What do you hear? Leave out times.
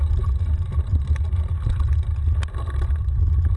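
Mountain bike ridden fast down a dusty dirt singletrack, heard from a camera mounted on the bike: a loud, steady low rumble of wind buffeting and trail vibration, with scattered clicks and knocks as the bike goes over rough ground.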